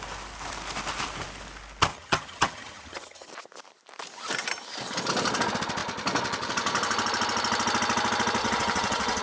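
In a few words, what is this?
snow tow engine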